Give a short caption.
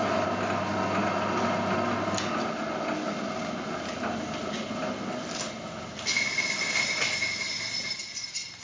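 Horizontal milling machine running a slitting saw on its arbor to cut a slot in a cast aluminium plate, a steady mechanical drone with a hum.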